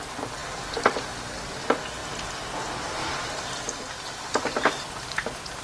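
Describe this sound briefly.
Batter-coated fish pieces deep-frying in hot oil in a kadai: a soft, steady sizzle with scattered pops and crackles.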